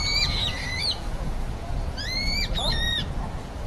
Strzeszyn district, Strzeszynskie lake - Eurasian coot chicks
desperate calls of three Eurasian coot chicks. The parents took off towards towards the middle of the lake, leaving the chicks in the rushes. They were undecided whether they should follow the parents which were already about 250m away. I captured the exact moment when the chicks decided to leave the safety of the rushes and swim alone in the open lake after the parents. Also shouts of teenagers of the roof, boys throwing girls into the lake and competing in swimming. (sony d50)